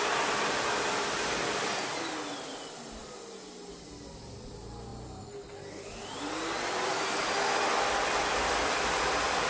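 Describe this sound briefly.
Electric air pump motor running steadily with a whine.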